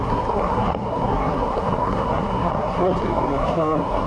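Voltbike Yukon 750 fat tire electric bike rolling over a gravel road with wind on the microphone: a steady low rushing noise, with one sharp click about a second in.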